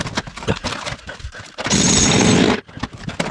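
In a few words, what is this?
jackhammer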